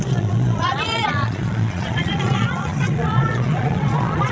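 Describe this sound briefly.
Several voices chattering over one another in a marching group, over a steady low engine hum from traffic.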